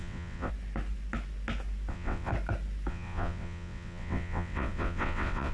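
Chopsticks clicking and tapping against a bowl while stirring a cornflour-and-shampoo slime mixture: irregular light clicks, several a second, coming faster and louder near the end.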